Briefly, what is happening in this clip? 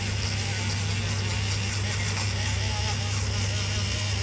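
Small airbrush compressor running with a steady electric hum while an airbrush sprays with a continuous hiss of air.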